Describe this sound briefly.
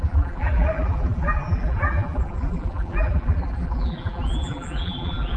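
A shallow stream running.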